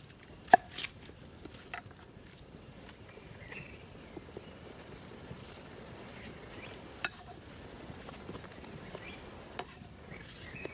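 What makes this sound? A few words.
cleaver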